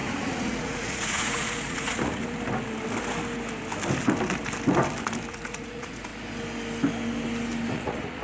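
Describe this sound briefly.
Kobelco crawler excavator's diesel engine running steadily while the machine works.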